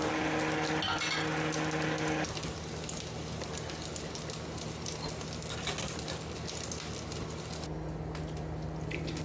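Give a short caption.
A metal lid clanks onto a pot, ringing briefly.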